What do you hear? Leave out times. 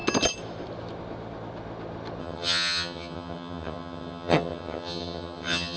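Metal hand tools clinking and rattling on a steel workbench.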